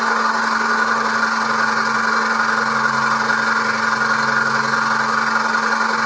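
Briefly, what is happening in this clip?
Small electric oil extractor pump running with a steady hum, sucking engine oil up through a thin tube inserted down the oil filler opening.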